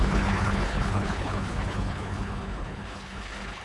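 Dramatic background score ending on a low sustained drone that fades steadily away.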